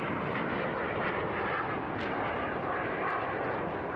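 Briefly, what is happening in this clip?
Aermacchi MB-339 jet trainers flying low past the stand.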